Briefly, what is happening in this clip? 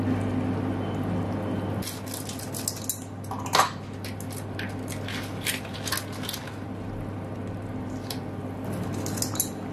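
Pot of noodle broth bubbling on the boil with a steady low hum underneath, broken by several sharp clicks and knocks.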